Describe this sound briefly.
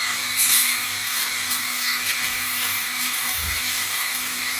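Dremel rotary tool running at a steady pitch, grinding a cockatoo's toenail, with short louder bursts as the bit bites the nail.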